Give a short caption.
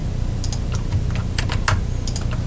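Computer keyboard and mouse clicking: about a dozen short, irregular clicks as keys are pressed and vertices selected, over a faint low steady hum.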